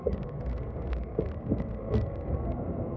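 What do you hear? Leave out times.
Fukui Railway F1000 'FUKURAM' low-floor tram running on street track, heard from inside the car.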